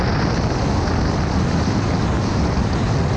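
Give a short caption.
Wind rush on the microphone over the steady drone of a KTM 390 Adventure's single-cylinder engine, cruising at a constant highway speed of about 110 km/h.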